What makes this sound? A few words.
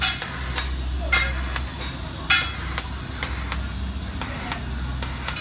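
metal tapping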